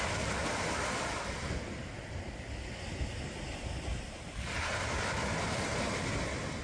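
Small sea waves breaking and washing up a sandy beach: two surges of surf about four and a half seconds apart, each swelling and fading over about two seconds.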